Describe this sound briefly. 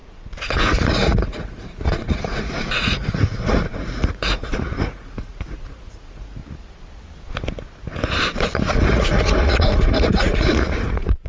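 Loud rustling and buffeting of clothing and wind against a body-worn camera as the wearer walks, in several long stretches.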